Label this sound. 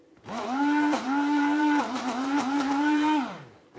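immersion blender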